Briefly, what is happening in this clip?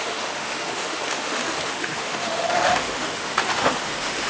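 Running stream water, a steady rushing that grows gradually louder.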